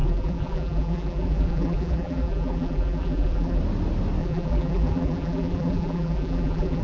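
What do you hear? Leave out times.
Steady cabin noise inside a 2013 Gillig BRT transit bus, its Cummins ISL9 diesel engine running as a low, even drone.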